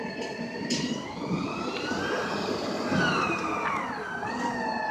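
Curbtender G4 garbage truck working up the street: a pitched whine from its engine and hydraulics rises slowly in pitch, holds, then falls and wavers back up near the end.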